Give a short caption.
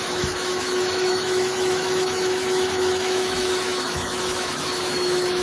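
Vacuum cleaner running steadily with a steady hum, its hose and flat upholstery nozzle working over sofa fabric.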